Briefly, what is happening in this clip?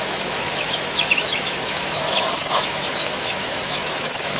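Outdoor bush ambience: scattered short high chirps and ticks over a steady hiss.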